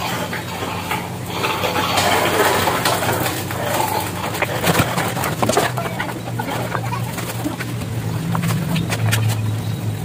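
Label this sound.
paint roller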